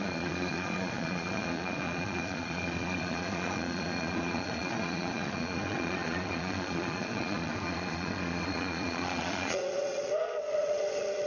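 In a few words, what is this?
steam locomotive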